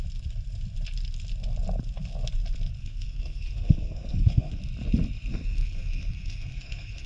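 Underwater action-camera audio as a freediver swims along the seabed: a continuous low rumble of water moving against the camera housing, with scattered sharp clicks and crackles.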